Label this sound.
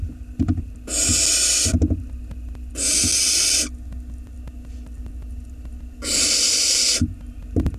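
barn owl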